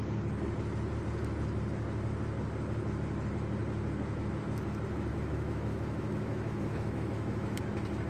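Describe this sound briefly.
Engine of a motorized outrigger fishing boat running at a steady, unchanging speed: a constant low hum.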